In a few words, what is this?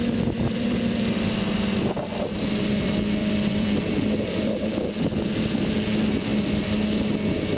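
model aircraft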